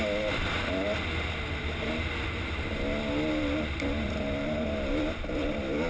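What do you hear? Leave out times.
Dirt bike engine revving up and down again and again as the rider works the throttle up a rocky climb. A steady rush of noise runs under the engine.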